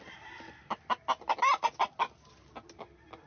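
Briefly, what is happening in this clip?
Gamecock roosters clucking and crowing in several bursts.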